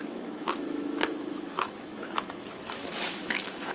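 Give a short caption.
Raw, uncooked Rojolele rice being chewed with the mouth close to the microphone.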